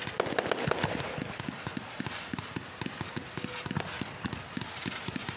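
Fireworks display: a rapid, uneven string of bangs and crackles, several a second, as many shells and crackling stars go off in quick succession.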